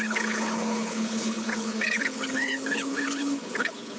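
A motor running steadily with an even hum, its pitch stepping up for about a second and a half in the second half, then dropping back. Higher wavering chirps or distant voices sound over it.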